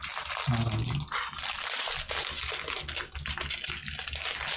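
Plastic bags of diamond-painting drills crinkling and rustling as they are handled and rolled up, a string of small irregular crackles.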